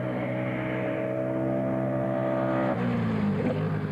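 Britten V1000 racing motorcycle's V-twin engine running hard at a steady, slightly rising high pitch. About three seconds in, the note changes and falls away.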